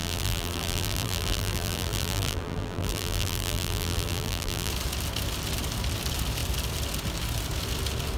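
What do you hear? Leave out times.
Steady in-cabin driving noise in heavy rain: rain hitting the windshield and roof over a low engine hum and the hiss of tyres on a wet highway.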